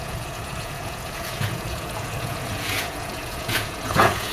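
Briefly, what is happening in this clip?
Potatoes in a sweet soy chilli sauce simmering faintly in a pan: a soft, steady bubbling hiss.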